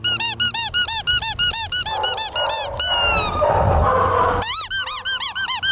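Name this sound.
squeaky toy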